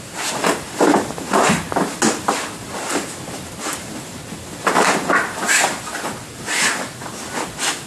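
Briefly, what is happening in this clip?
Spanish water dog digging and nosing at blankets and fleece bedding in a whelping box: irregular rustling and scraping of fabric, loudest in two flurries. This is the nesting a bitch does to make her bed ready before giving birth.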